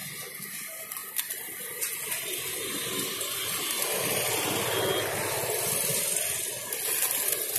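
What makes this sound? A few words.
pigeon wings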